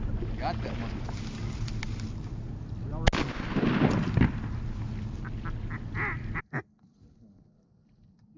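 A single shotgun blast about a third of the way in, over a loud steady rush of noise. After an abrupt break, a rapid series of duck quacks near the end.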